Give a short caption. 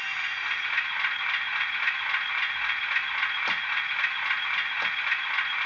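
An OO gauge model train running on the track, with a steady whirring and rattling from its motor and wheels.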